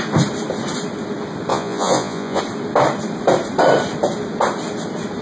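A string of short, sharp clicks at irregular spacing, the loudest about two and a half and three and a half seconds in.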